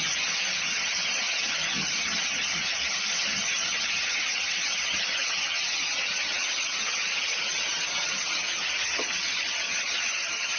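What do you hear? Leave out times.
Chunks of potato hitting hot oil in a metal wok.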